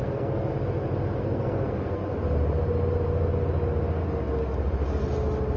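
Twin Volvo Penta IPS500 diesel engines running under way with a steady low drone, one engine tone slowly dropping in pitch as the throttles are brought back; the low rumble grows stronger about two seconds in.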